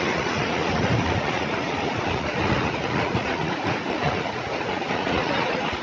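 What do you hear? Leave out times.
Waterfall.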